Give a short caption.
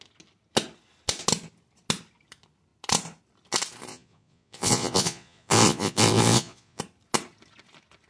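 High-voltage current arcing through the charred circuit board between two copper wire electrodes as the carbonised board burns. It goes in irregular sharp crackles and pops, with buzzing stretches of steady low pitch.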